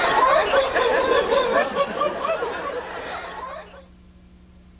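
Audience laughing and chattering, many voices at once, fading out about four seconds in to a faint steady hum.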